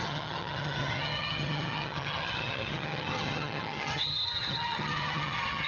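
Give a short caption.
Voices talking and calling out in a large gym, with a ball bouncing on the hardwood floor now and then.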